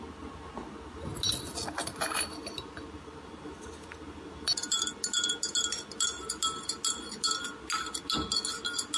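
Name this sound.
spoon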